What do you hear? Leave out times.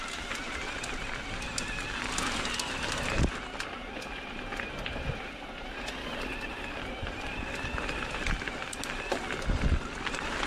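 Mountain bike ridden on a dirt trail.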